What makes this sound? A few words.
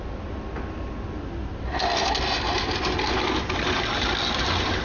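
rattle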